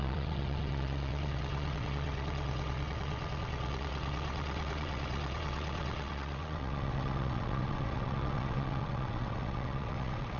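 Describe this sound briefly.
John Deere 410B backhoe loader's diesel engine, just started, settling into a steady idle.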